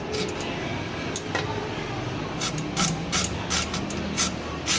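Vegetable being cut against a boti, the fixed curved blade of a Bengali kitchen: a series of short crisp cutting strokes, a few at first, then about two to three a second from about halfway through.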